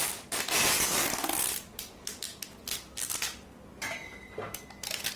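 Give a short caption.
Adhesive tape being pulled off its roll and wrapped around a cast.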